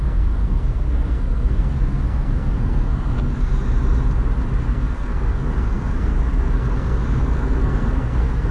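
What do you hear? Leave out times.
Steady road and engine rumble inside a moving car's cabin, loud and unchanging throughout.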